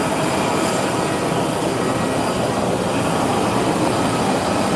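Steady, loud rushing hum with a faint whine from a parked Airbus A320 airliner, typical of its auxiliary power unit running in the tail cone during a turnaround.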